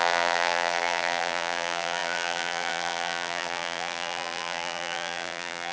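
Large crowd applauding and cheering, the applause slowly dying down.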